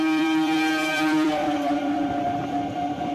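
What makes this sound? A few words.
train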